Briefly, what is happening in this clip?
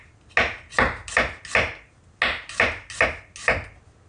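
A kitchen knife slices garlic cloves on a wooden cutting board.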